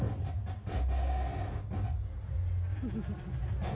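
A man's voice through a stage PA system, faint and partly lost under a heavy low rumble, with clearer speech near the end.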